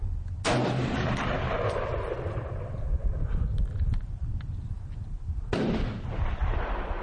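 Two shots from an AR-15-style rifle, about five seconds apart, each a sharp crack followed by a long echoing tail.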